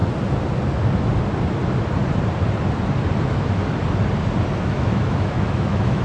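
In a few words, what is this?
river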